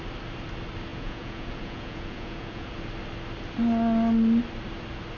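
A person hums a short, steady 'mmm' of under a second, about three and a half seconds in, over the constant noise and low electrical hum of the room.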